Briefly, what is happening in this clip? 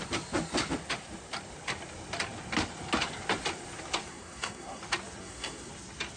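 Small saddle tank steam locomotive approaching and passing.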